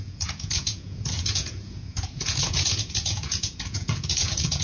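Typing on a keyboard: irregular runs of light key clicks with short pauses between them.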